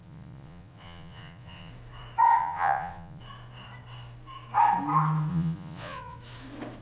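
Two short animal cries about two seconds apart, over a steady low hum.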